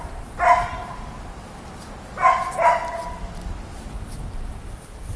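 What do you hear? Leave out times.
A dog barking: a run of short barks in clusters, about seven in all, with pauses between them.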